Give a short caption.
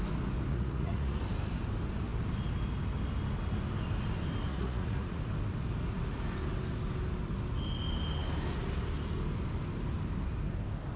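Motor scooter engine running amid passing city road traffic, a steady mixed rumble of engines and tyres.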